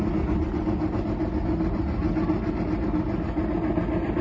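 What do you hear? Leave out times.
Wind rumbling on the microphone as a steady low noise.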